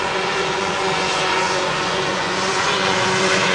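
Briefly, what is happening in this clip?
A vehicle engine running.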